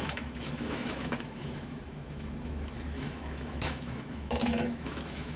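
Tight plastic delivery packaging being pulled and torn open by hand, rustling and crinkling, with a sharp knock just before three and a half seconds in and a louder crackling burst just after it.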